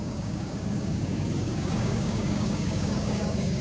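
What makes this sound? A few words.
vehicle engine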